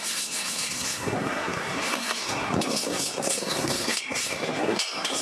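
Egg omelette sizzling on a large flat iron griddle as a metal spatula scrapes and presses it against the hot metal, with one sharp clack of the spatula about four and a half seconds in.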